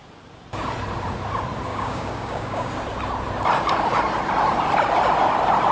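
A crowd of about two-week-old Siamese crocodile hatchlings calling together: a dense chorus of short, overlapping calls. It starts abruptly about a second in and grows louder a few seconds later.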